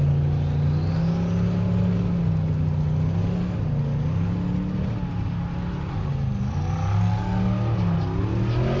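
Formula Offroad buggy's engine running hard at high revs as it climbs a steep dirt slope, its pitch wavering up and down. Near the end the revs climb, with a rush of noise, and then the sound cuts off suddenly.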